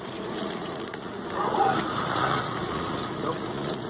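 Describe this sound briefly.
Busy street-stall ambience.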